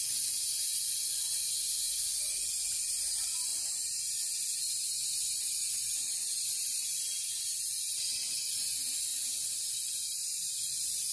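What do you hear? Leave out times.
Salt spray test chamber atomizing salt fog, a steady high hiss.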